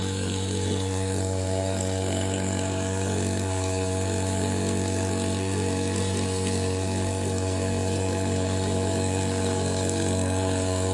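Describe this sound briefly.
Small engine driving a suction pump, running steadily at one constant pitch while it pumps slurry from a gobar gas (biogas) plant outlet through a hose.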